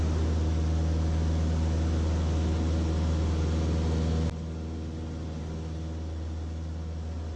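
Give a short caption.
Cessna 152's four-cylinder Lycoming engine and propeller at full takeoff power, heard from inside the cockpit as a steady drone through the takeoff roll and lift-off.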